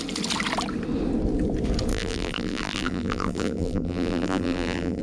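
A small fish splashing at the surface and being swung up onto a plastic fishing kayak, with scattered sharp clicks and taps as it is landed and handled. A steady low rush of wind and water runs underneath.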